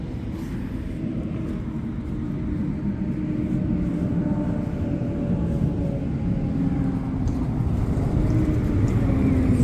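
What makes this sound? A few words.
bus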